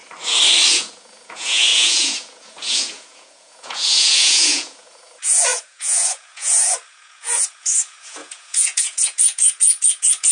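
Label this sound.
sanding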